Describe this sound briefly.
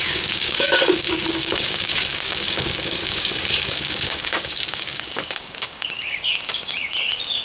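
Apple fritters sizzling and crackling as they fry in a pot over a wood fire.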